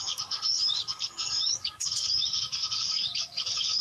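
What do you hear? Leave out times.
Dense, continuous chatter of many small songbirds calling over one another, from a noisy-bird lure recording played to attract small birds to glue-stick traps.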